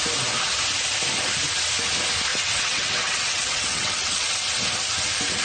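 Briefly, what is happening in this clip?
Chicken pieces frying in hot oil with onions and chillies in a kadai, a steady sizzle, while being stirred with a metal spatula.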